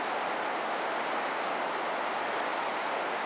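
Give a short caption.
Steady rush of whitewater: a rocky stream running fast over rapids.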